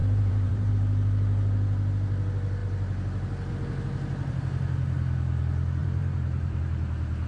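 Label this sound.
backhoe engine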